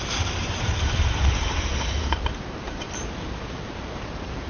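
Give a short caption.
Finely ground oatmeal poured from a bowl into a stainless-steel mesh sieve.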